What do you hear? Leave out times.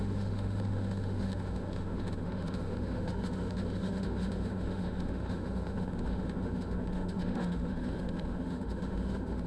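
Snowmobile engine running steadily at trail speed.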